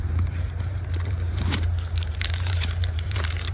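Zip-top plastic bag of trail mix crinkling and rustling as it is handled and pulled out of a pack, with scattered small clicks and crackles that grow busier near the end, over a steady low hum.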